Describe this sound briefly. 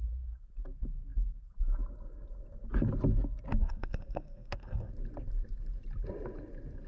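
Underwater sound picked up by an action camera mounted on a speargun during a freedive: a muffled rumble of water moving past the housing, with scattered knocks and clicks.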